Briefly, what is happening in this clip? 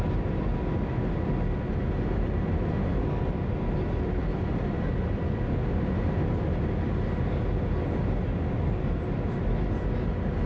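Steady cabin noise inside the Shanghai Maglev train running at high speed: a constant low rumble of rushing air and running noise, with a faint steady high whine through it.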